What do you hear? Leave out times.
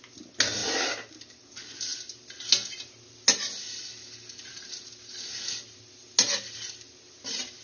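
A utensil stirring and tossing pancit bato noodles in a steel wok, with irregular scrapes and clacks against the metal over a steady faint sizzle of frying.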